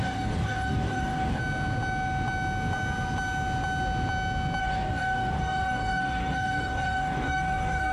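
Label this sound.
electric train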